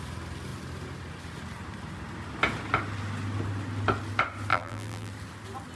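Knife striking a wooden cutting board while slicing grilled pork: a few sharp knocks in two small clusters, over a steady low hum.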